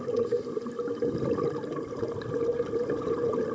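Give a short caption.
Underwater sound picked up by a scuba diver's camera.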